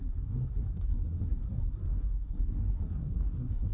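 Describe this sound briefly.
Steady low rumble of a car driving along a road, its engine and tyre noise heard from inside the cabin.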